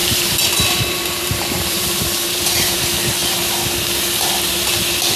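Chopped tomatoes and onions sizzling in oil in a metal kadai while a spatula stirs them, with a few sharp scrapes of the spatula against the pan, over a steady low hum.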